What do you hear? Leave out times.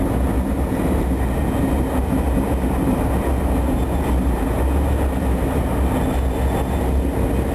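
Steady running noise of a high-speed passenger train at speed, heard inside the carriage: a constant low rumble with no clear rail clicks.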